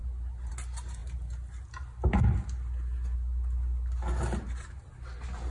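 Water pump parts being handled at the bench: one dull, heavy thud about two seconds in as something is set down, and softer handling noise a couple of seconds later, over a steady low hum.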